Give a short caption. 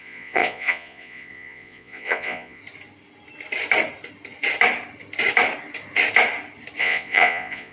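Kitchen knife slicing a red onion into thin vertical strips on a plastic chopping board. A few scattered cuts.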